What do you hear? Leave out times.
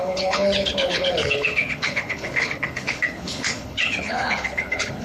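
Caged black francolin calling, with pitched, gliding cries, among many sharp clicks and taps.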